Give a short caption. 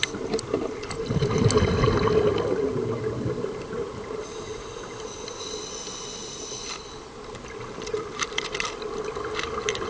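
Scuba divers breathing through their regulators underwater.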